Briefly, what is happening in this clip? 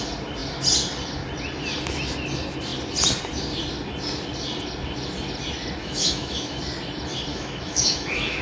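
Embroidery needle and thread pulled through fabric stretched taut in a hoop: a string of short scratchy rasps.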